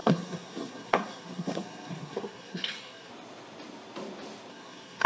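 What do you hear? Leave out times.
Metal cookware and utensils clattering and knocking irregularly, a few strikes ringing briefly.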